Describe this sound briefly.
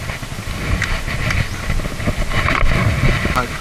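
Mountain bike ridden over a stony dirt trail, picked up by a chest-mounted camera: an uneven rumble and rattle of the tyres and frame over rocks, with sharp knocks.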